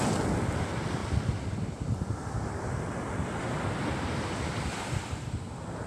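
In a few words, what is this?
ocean waves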